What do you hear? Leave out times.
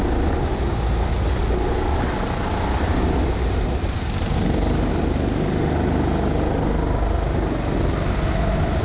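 Go-kart running at speed, heard from the driver's seat: a loud, steady motor and tyre noise with low rumble on the microphone, with no break or change.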